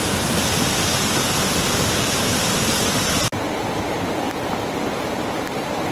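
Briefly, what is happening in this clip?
Lahar, a fast flood of volcanic mud carrying ash, sand and stones, rushing as a steady torrent of water noise.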